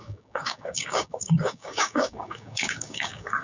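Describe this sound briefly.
Close-miked eating sounds: repeated crunchy bites and wet chewing of raw vegetables and rice with sambal, in a dense, irregular run of crackling clicks.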